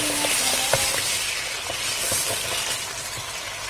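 Minced meat sizzling in hot oil in a pot, a wooden spatula stirring and breaking up the lump, with a few light scrapes and knocks against the pot.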